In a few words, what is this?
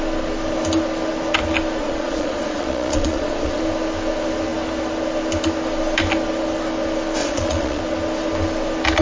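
computer keyboard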